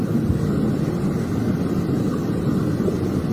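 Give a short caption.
Steady rushing wind noise of a severe thunderstorm buffeting a phone's microphone, with no distinct thunderclap.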